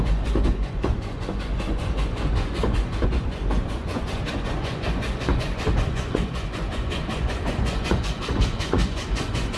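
Narrow-gauge steam train running, heard from an open carriage window: a steady rumble of the coaches' wheels on the rails with quick, even exhaust beats from the locomotive ahead.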